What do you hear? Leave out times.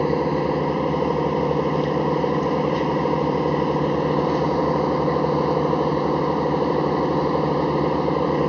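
Diesel engines of a LARC-LX amphibious cargo vehicle running steadily as it drives down the beach into the shallows.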